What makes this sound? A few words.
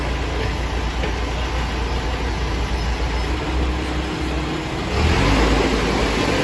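backhoe loader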